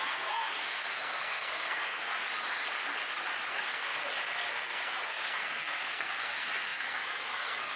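Audience applauding after the piece, dying away near the end.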